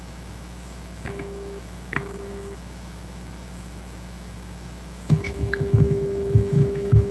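A low steady hum from an open computer microphone with a few faint clicks. From about five seconds in comes a run of irregular knocks and taps close to the microphone, such as hands working at a desk and computer, with a steady tone under them.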